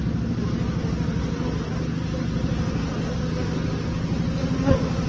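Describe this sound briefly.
Honeybees buzzing in a steady low hum.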